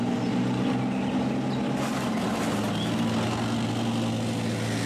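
Leopard 2 main battle tank on the move: its V12 diesel engine runs with a steady drone over the noise of its tracks.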